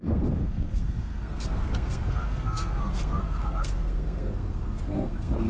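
A herd of Deccani sheep moving along a road: scattered sharp clicks over a steady low rumble, with a short voice-like call near the end.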